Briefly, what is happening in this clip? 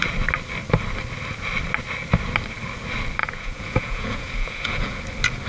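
Footsteps crunching on a rocky scree path, with sharp irregular clicks of trekking pole tips striking stone, over wind buffeting the microphone.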